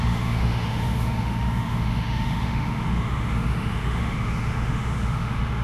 stodby, lolland, combined harvester
a combined harvester in a barley field - then stopping and run down of the machine - some wind
international landscapes - topographic field recordings and social ambiences
Dannemare, Denmark, 24 August 2010, 09:30